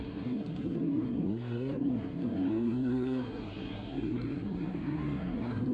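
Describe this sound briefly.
Sherco 300 enduro motorcycle engine being ridden hard, its pitch climbing under throttle and dropping back over and over as the rider accelerates, shifts and backs off, with occasional sharp knocks over rough ground.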